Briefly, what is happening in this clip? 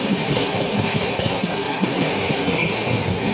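Red passenger coaches of an Indian Railways train running through a station at speed: steady rolling and rushing noise with wheels clicking over rail joints.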